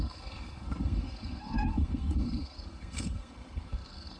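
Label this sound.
bird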